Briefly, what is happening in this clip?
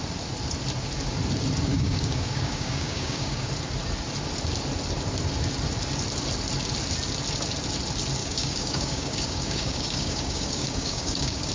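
Heavy rain pouring down in a strong wind during a thunderstorm, a steady hiss.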